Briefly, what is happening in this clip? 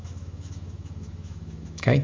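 Felt-tip marker writing on paper: a series of short, faint scratching strokes, over a steady low electrical hum.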